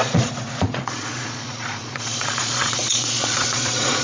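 A few light knocks of a plastic snake tub being slid back into its rack, then, from about two seconds in, a steady hiss from an agitated snake, with one sharp click just after three seconds.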